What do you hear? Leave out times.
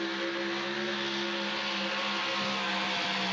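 Pulling truck's engine running flat out under load at steady high revs.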